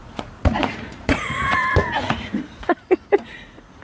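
Tetherball being punched back and forth around its pole: several sharp slaps of hands on the ball, the loudest two in the middle. A brief high, gliding whistle-like call sounds between them.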